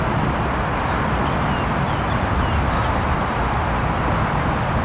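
Steady outdoor background rumble and hiss, with a few faint bird chirps about a second or two in.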